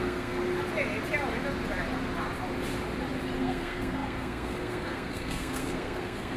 Pingtung Station, Taiwan - Walking in the station
From the station platform, Through the underground passage, Went outside the station